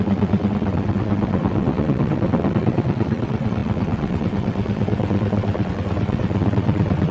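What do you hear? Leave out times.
Helicopter flying overhead with a load slung beneath it, its rotor beating in a fast, steady pulse over a steady engine tone.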